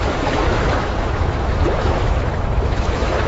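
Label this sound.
rain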